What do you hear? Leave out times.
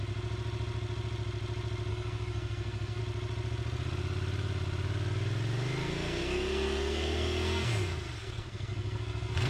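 Yamaha MT-07's 689 cc parallel-twin engine breathing through its stock exhaust, idling steadily.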